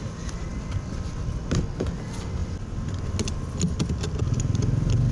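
Motorcycle top box being closed: a few sharp clicks and clacks as the lid comes down and its metal latch is snapped shut. Near the end a low engine rumble of a vehicle comes up.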